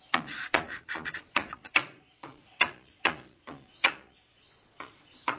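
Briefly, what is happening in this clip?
Hammer striking the wooden handle of a chisel again and again, the chisel cutting into the edge of a wooden plank.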